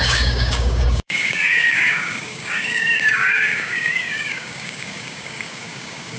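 Two cats fighting, yowling at each other in long, wavering, drawn-out calls that die away about four and a half seconds in. A low rumble comes first, cut off about a second in.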